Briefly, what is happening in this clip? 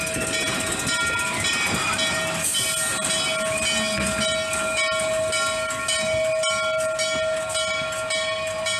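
Norfolk & Western 611, a J-class 4-8-4 steam locomotive, moving off: its exhaust beats fall into an even, slow rhythm and fade as it draws away, over a steady high whine.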